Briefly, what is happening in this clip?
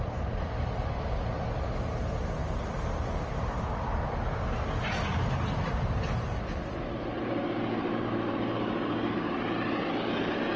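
Vintage Victorian Railways diesel-electric locomotives running as they move slowly past.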